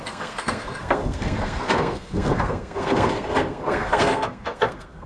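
Wind buffeting the microphone on a small boat at sea, in irregular gusts, mixed with the rustle and clunks of a fishing rod and spinning reel being handled.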